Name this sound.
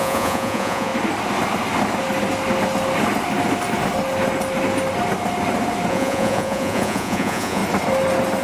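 level crossing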